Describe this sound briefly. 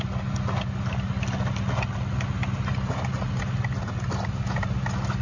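A John Deere tractor's diesel engine running steadily under load while it drives a muck spreader.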